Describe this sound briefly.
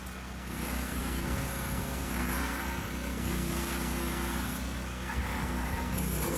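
Street traffic: cars passing by.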